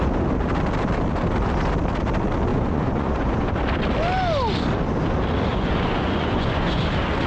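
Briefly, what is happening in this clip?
Steady wind noise rushing over the camera microphone during a parachute canopy glide.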